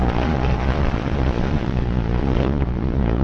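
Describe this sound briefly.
Go-kart engine running at racing speed, heard from on board under heavy wind buffeting on the microphone.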